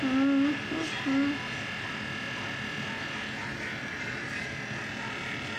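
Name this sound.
humming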